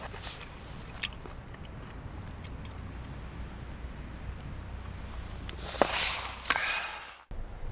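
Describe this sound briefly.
Close-up handling noises.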